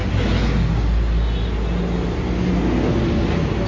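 A motor vehicle's engine running with a steady low rumble, its pitch wavering slightly.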